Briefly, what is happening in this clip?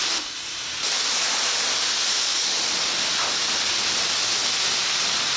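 Self-serve car wash pressure wand spraying water onto a car, a steady hiss.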